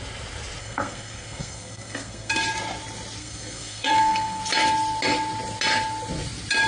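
A metal ladle stirs mint leaves into frying biryani masala in a metal pot. It scrapes and knocks against the pot about half a dozen times, each knock ringing briefly, over a light sizzle.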